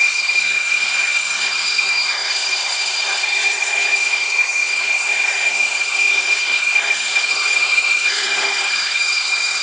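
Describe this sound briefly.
Industrial machine running steadily: an even rush of noise with a high-pitched whine held throughout.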